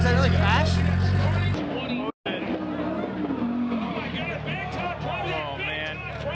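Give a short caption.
Drag-racing car engines running loud and steady at the starting line with people's voices over them.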